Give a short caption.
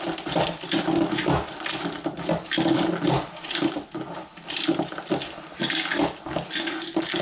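Hands kneading a sticky marzipan and raisin filling in a stainless-steel mixing bowl. There is a busy, irregular run of small knocks, clinks and rubbing against the metal bowl as it shifts on the counter.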